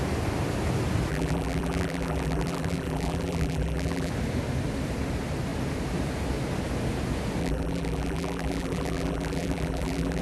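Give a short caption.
Mountain stream water rushing over a small waterfall cascade through channels in smooth bedrock, a steady rush without a break.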